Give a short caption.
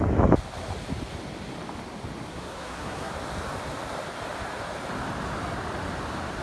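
Atlantic surf breaking and washing up the beach in a steady rush, with wind buffeting the microphone in several loud gusts.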